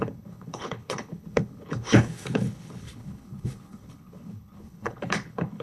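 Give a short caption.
Handling noise while fly-tying vises are swapped: scattered clicks, knocks and thunks of metal parts being picked up and set down.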